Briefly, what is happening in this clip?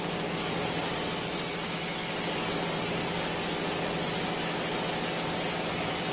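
Factory production-line machinery running.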